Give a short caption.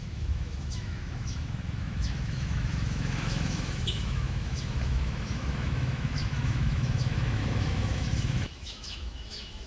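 Outdoor ambience of small birds chirping over and over.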